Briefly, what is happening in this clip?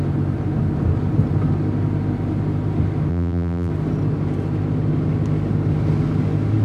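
Car engine and road noise while driving.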